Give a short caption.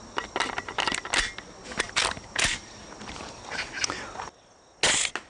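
Tokyo Marui MTR-16 G Edition gas blowback airsoft rifle firing.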